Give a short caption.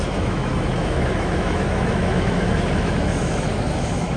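State Railway of Thailand diesel railcar passing slowly at close range as it pulls into the station.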